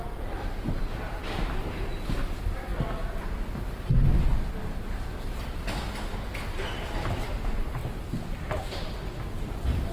amsterdam, paradiso, stairway
inside the concert club paradiso, walking up the wooden stairs to an upper floor performance at the performance night I like to watch too Julidans 2010
international city scapes - social ambiences and topographic field recordings
Amsterdam, The Netherlands, 7 July 2010